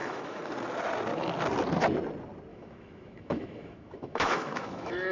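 Skateboard wheels rolling over stone paving, then a sharp pop and, about a second later, the loud clack of the board landing after jumping a set of stairs, and rolling on. Near the end a sustained pitched sound with sliding tones comes in.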